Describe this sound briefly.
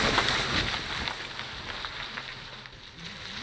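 A vehicle rolling slowly over a gravel road right past a microphone at ground level: tyres crunching on gravel.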